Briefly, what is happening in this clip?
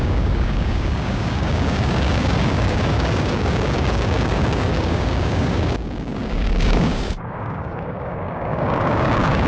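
Rocket launch roar from a Delta II lifting off.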